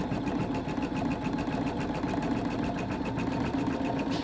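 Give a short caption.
Embroidery machine stitching lettering into a face washer: rapid, even needle strokes run steadily over a faint whine that wavers slightly in pitch.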